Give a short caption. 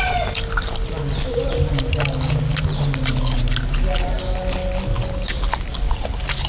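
Chewing grilled apple snail and fresh herb leaves close to the microphone, with many small wet clicks and crunches.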